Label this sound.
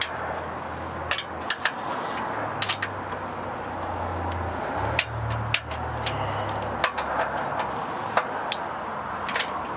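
torque wrench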